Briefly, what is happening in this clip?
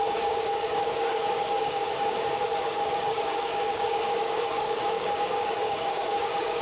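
Large horizontal band sawmill running, its blade cutting lengthwise through a wood slab on the carriage.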